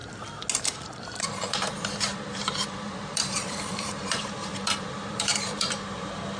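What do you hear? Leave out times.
Metal spatula stirring mutton in a steel pot, scraping and knocking against the pot in irregular clicks over a steady sizzling hiss.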